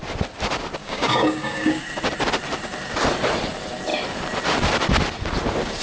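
Handling noise: irregular knocks, clicks and rubbing with no steady rhythm, and a louder thump about five seconds in.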